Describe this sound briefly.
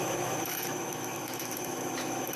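Small benchtop bandsaw cutting thin lite plywood, the blade hissing through the wood in short, irregular bursts with quieter stretches between cuts.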